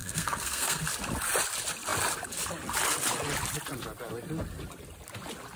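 Water lapping against a small boat's hull with wind buffeting the microphone, and a few sharp knocks about a half, one and a half and two and a half seconds in.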